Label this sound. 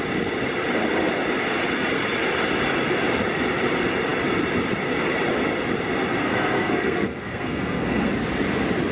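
freight train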